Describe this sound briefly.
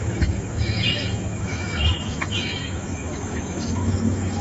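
Steady high-pitched chorus of forest insects, such as crickets or cicadas, with faint bird chirps and a couple of light footstep clicks on concrete.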